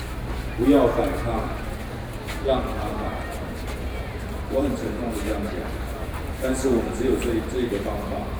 Executive Yuan, Taiwan - Occupied Executive Yuan
Protest, University students gathered to protest the government, Occupied Executive Yuan
Binaural recordings